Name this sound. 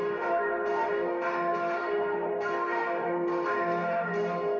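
church bells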